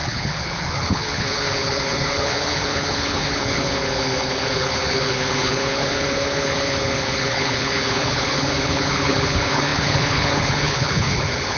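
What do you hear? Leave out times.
Six-rotor electric hexacopter's motors and propellers humming steadily as it flies itself back to launch under a geofence failsafe, with the pitch of the whine wavering as the motors adjust.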